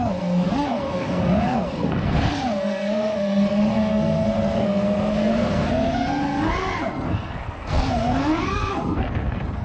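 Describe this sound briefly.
FPV quadcopter's brushless motors and propellers whining hard, the pitch swooping up and down with every throttle change.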